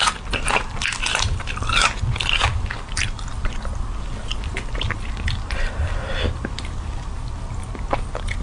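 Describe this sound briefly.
Spicy crayfish being shelled by hand and eaten: shells cracking and crackling as they are pulled apart, with biting and wet chewing.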